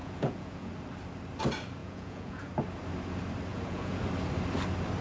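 Heavy Chinese cleaver chopping through roast poultry into a thick wooden chopping block: about five single chops at uneven intervals. A steady low hum runs underneath.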